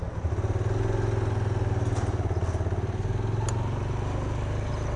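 Motorcycle engine running steadily with a low, even note as the bike rides along.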